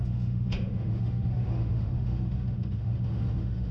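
A motor running steadily, a low even drone. About three-quarters of a second in there is a short sharp squeak.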